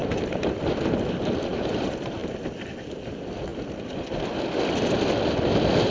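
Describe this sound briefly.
Mountain bike (a 2006 Mongoose Black Diamond) riding down a dry dirt trail: a continuous rough rumble of tyres over dirt and rocks, with the bike rattling.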